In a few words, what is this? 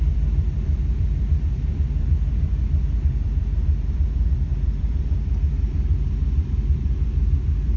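car engine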